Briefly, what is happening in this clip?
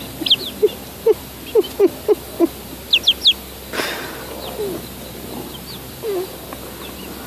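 Young chickens peeping: short, high, falling chirps scattered throughout.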